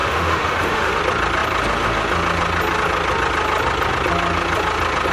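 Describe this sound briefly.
Tractor engine running steadily with an uneven low beat.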